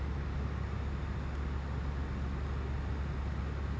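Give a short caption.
Steady low hum with a hiss of background noise. A few faint, brief clicks are scattered through it.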